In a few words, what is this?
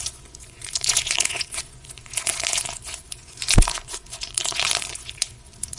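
slime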